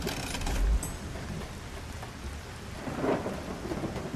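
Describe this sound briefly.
Heavy rain falling steadily, with thunder.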